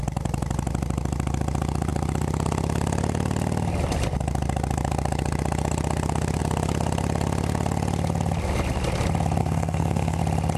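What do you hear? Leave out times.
2006 Harley-Davidson Road King Classic's Twin Cam 88 V-twin running through Cycle Shack aftermarket pipes under way.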